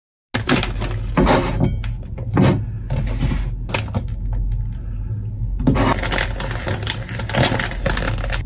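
Plastic pastry wrappers crinkling and rustling in three bursts as cruffins are pulled out of them, over a low steady hum.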